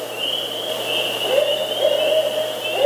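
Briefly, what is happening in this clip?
Barred owl calling its 'who cooks for you' call: two phrases of rhythmic hoots, each ending in a drawn-out hoot that slurs downward.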